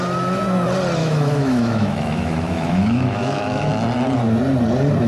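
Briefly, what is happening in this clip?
Engines of several stripped-down stock cars racing together on a dirt track, revving up and down so the pitch falls and rises repeatedly.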